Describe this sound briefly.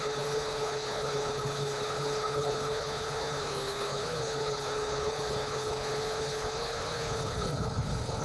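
Small quadcopter drone's motors and propellers whining steadily as it hovers and climbs, heard from the drone's own onboard microphone. The pitch wobbles briefly a few times as the motors adjust.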